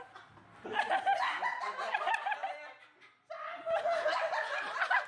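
Young men laughing hard in two long stretches, with a short break about three and a half seconds in.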